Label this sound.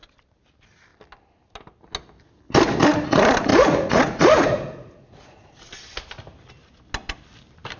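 impact gun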